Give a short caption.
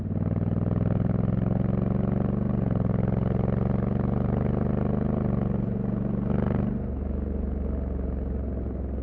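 Honda Africa Twin 1100 DCT's parallel-twin engine running under way.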